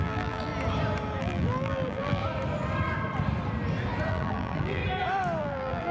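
Gym sounds of a children's basketball game: spectators' and players' voices calling out, with a basketball bouncing on the hardwood court.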